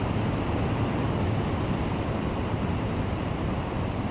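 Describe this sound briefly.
Steady rush of airflow over the wing-mounted camera's microphone on a flexwing microlight trike in cruise flight, with the trike's engine and pusher propeller droning underneath.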